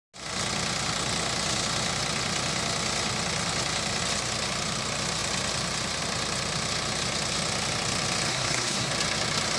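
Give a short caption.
Tractor-driven groundnut thresher running steadily under load, its noise blended with the Farmtrac 45 HP tractor's diesel engine as groundnut vines are fed into the machine.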